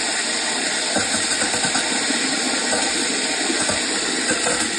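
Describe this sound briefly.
Garden-hose spray nozzle spraying water into an open porcelain toilet tank, filling it by hand: a steady hiss of spray splashing into the tank.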